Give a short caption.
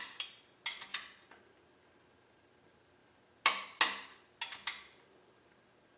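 Click-type torque wrench pulling up the main bearing cap bolts of a small-block Chevy 350 to 65 ft-lb.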